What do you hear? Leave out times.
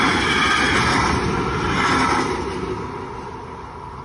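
Container freight train passing over a level crossing.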